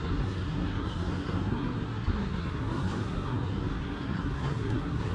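Steady wind rumble buffeting the camera microphone, with a fainter hiss of outdoor background noise above it.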